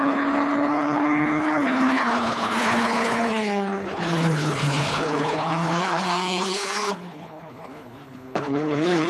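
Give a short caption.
Small naturally aspirated four-cylinder rally cars (Peugeot 208 R2, Citroën C2 R2 Max) passing one after another at full attack, engines revving hard up and down through the gears.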